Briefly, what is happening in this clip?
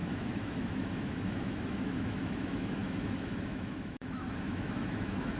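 Steady low rumble of a car running, heard from inside the car.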